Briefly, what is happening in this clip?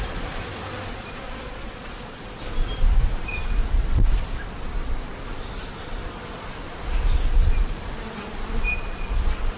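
Honeybees humming around a hive entrance as oxalic acid vapour seeps out.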